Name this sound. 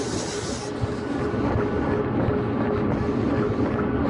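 treadmill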